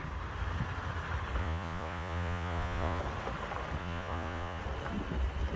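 Vehicle rolling slowly along a gravel road with wind buffeting the microphone: a steady low rumble and hiss with scattered small ticks.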